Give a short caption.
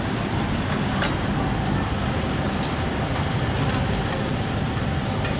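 Steady low rumble of street traffic, with a few light, sharp clicks scattered through it.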